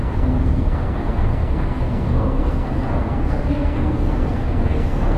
A pair of moving staircases leading to the basement entry of a store.
Projekt - Klangpromenade Essen - topographic field recordings and social ambiences
8 June 2011, 23:44